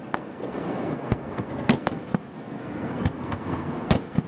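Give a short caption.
Aerial fireworks display.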